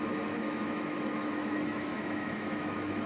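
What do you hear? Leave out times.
MAHO MH 700 C CNC universal milling machine running under program control, its motors and axis drives making a steady whine over a mechanical hum.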